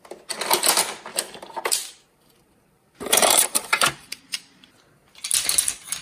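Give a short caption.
Kitchenware being handled: a few scattered knocks and clicks.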